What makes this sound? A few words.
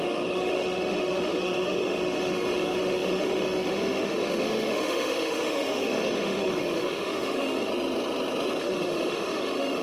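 RC tractor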